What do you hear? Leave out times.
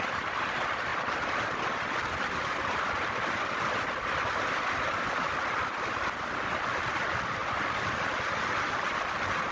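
A steady rush of wind and tyre noise from a vehicle driving along a paved road, even and unbroken, with no engine note standing out.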